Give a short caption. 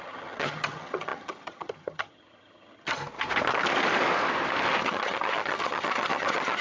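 A car tyre rolling over objects on asphalt and crushing them.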